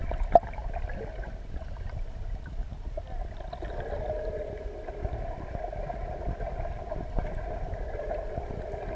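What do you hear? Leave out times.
Muffled underwater sound picked up by a camera submerged in the sea: a steady low rumble and gurgling water.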